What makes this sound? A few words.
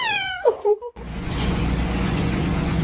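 cat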